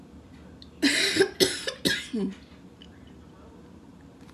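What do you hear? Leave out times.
A person coughing, a short fit of about four coughs in quick succession.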